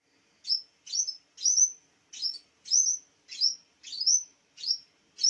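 Yellow-bellied warbler (cikrak bambu) singing: a run of nine short, high calls, one about every 0.6 seconds. Each call is a quick downward sweep that settles into a thin whistle.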